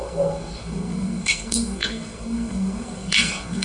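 A handful of faint, sharp clicks as a magnetic USB charging cable and a plastic 4G mobile hotspot are handled and the magnetic plug is fitted to the device, over a faint steady hum.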